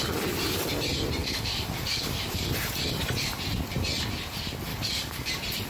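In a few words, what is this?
cat eating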